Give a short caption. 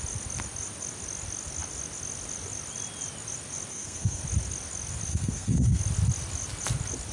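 Crickets chirping in a steady, fast-pulsing high trill.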